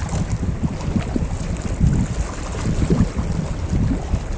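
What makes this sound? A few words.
sea waves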